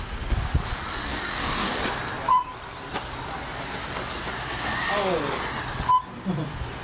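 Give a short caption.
Electric RC stock trucks running on a dirt track: a steady haze of motor and tyre noise with occasional knocks and a few falling whines.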